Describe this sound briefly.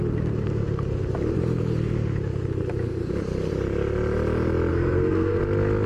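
A Dafra Zig 100cc scooter's engine running while riding.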